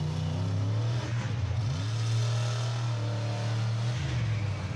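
Monster truck engine revving loudly: the pitch climbs about two seconds in, holds, then drops away a little after four seconds.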